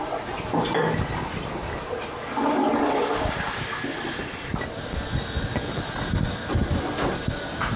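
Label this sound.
toilet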